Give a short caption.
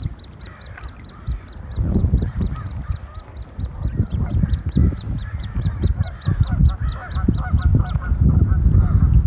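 Wind buffeting the microphone in gusts, with scattered waterfowl calls.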